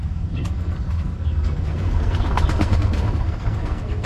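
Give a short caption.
Domestic pigeons in a loft.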